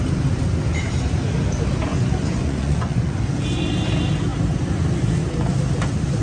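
Steady low rumble of busy street noise, like traffic, with faint background voices and a few light clicks.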